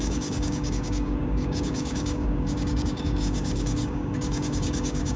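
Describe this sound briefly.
A felt-tip marker scratching on paper in quick back-and-forth strokes as an area is coloured in, over a steady low hum.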